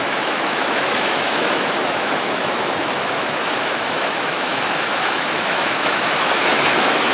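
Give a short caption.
Airbus A320-232's IAE V2500 jet engines at idle thrust as the airliner taxis and lines up on the runway.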